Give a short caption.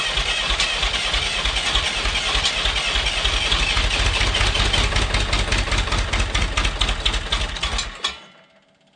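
Old Massey Ferguson backhoe's engine on a cold start: cranking and catching.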